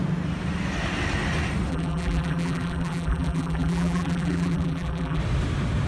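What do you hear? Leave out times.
Busy street traffic: a steady hum of motorbike and car engines passing close by, swelling as vehicles go past.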